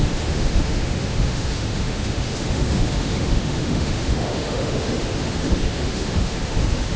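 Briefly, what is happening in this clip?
Heavy rain falling, a steady hiss with a low rumble underneath.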